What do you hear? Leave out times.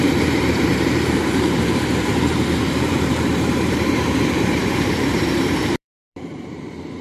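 Kubota rice combine harvester running under load as it cuts rice, a loud steady mix of engine and machinery noise.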